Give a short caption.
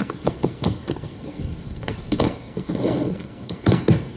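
Hard 3D-printed plastic parts clicking and tapping against each other and the cutting mat as they are handled, irregularly.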